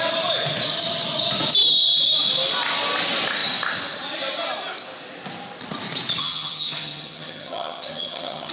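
Basketball being dribbled on a hardwood gym floor during a game, with running players and indistinct voices from players and spectators, echoing in a large hall.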